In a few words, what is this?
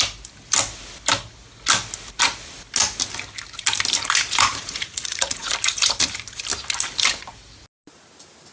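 slime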